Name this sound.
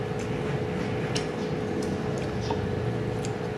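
fruit peeling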